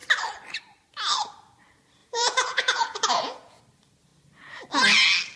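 A baby laughing in four short bursts, the longest a run of quick, pulsing laughs lasting about a second.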